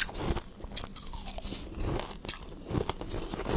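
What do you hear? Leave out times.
Crushed ice being chewed up close to the microphone, with irregular sharp crunches and cracks as the pieces break between the teeth.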